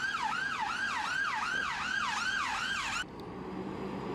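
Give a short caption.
UK ambulance siren sweeping slowly up and down in its wail.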